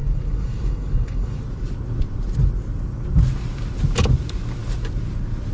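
Subaru car running, heard from inside its cabin as a steady low rumble, with a sharp click just after the start and another about four seconds in.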